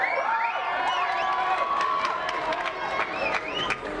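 Audience cheering and screaming, many high-pitched yells rising and falling over one another, with scattered claps that grow thicker near the end.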